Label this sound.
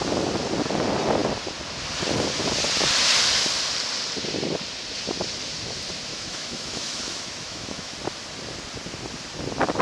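ocean waves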